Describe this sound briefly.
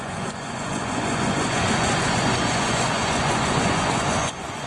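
Street traffic on a wet road: tyres hiss on the wet asphalt while truck, van and car engines run at low speed. The sound is broken by a few sudden cuts.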